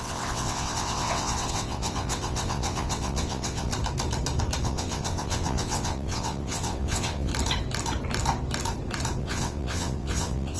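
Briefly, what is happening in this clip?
Small battery-powered robotic fish toys running in a basin of water, their tail motors making a fast, even mechanical ticking whirr.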